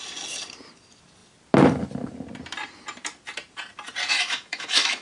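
Longsword hilt being taken apart: a faint sliding rub at first, a sharp knock a little under two seconds in, then the steel crossguard scraping and clicking against the tang as it is worked off.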